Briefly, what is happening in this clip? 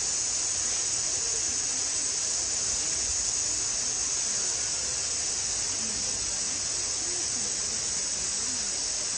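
Steady high-pitched drone of a summer cicada chorus, with faint, distant chatter of visitors underneath.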